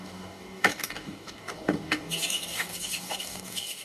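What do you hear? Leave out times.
Light metal clicks and knocks from a corroded, corrugated metal gas mask canister and its hinged lid being handled.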